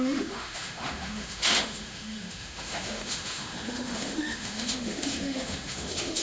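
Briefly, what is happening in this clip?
Domestic pigeons cooing repeatedly in low, wavering calls.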